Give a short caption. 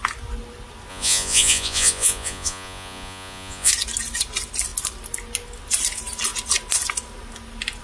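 Clear slime with fimo candy slices being squeezed and stretched by hand: sticky crackles, clicks and small pops of trapped air, coming in runs with short pauses between.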